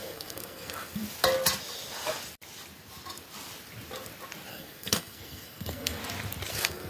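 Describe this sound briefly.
Metal ladle scraping and clinking against a metal rice pot and a steel plate as cooked rice is scooped and served, in scattered short knocks and scrapes.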